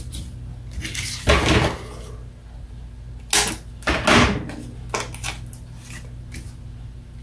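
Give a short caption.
Hands handling paper and a sheet of foam adhesive dimensionals on a craft mat.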